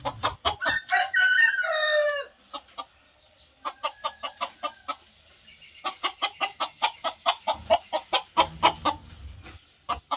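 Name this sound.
chicken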